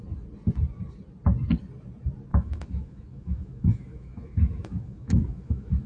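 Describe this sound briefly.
Drawing strokes on a sheet of paper on a tabletop.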